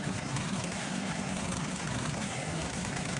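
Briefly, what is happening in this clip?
Dragster engine starting up and running loud and steady, its pitch stepping up and back down as the throttle is worked.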